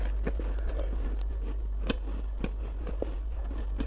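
Close-miked crunching and chewing of a mouthful of crumbly ice dusted with matcha powder, in irregular crisp bites, over a steady low hum.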